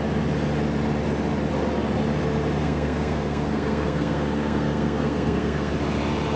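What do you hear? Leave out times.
Cessna 172 Skyhawk II's four-cylinder piston engine and two-blade propeller droning steadily in flight, heard from inside the cabin.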